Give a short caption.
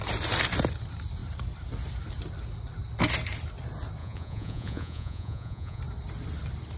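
Dry fallen leaves crunching and rustling in a few short bursts.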